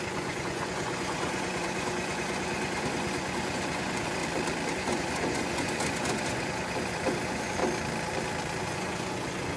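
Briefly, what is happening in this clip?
Tractor engine idling steadily while the trolley's hydraulic tipping jack works.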